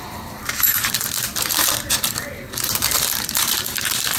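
Paper padded mailer crinkling and rustling under gloved hands as small pistol parts are picked up and handled on it, in two bouts of crackling, each about two seconds long.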